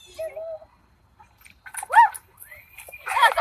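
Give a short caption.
People's voices.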